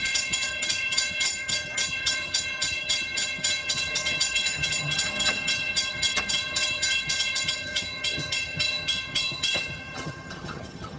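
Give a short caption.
A rail speeder's small engine idling.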